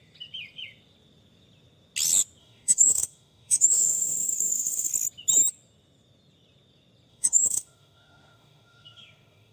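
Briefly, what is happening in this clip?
Orange-headed thrush singing in bursts of fast, high notes, several phrases sweeping downward.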